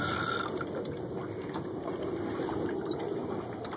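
Steady low rumble of a fishing boat at sea, its engine and the water around the hull, with a few faint clicks.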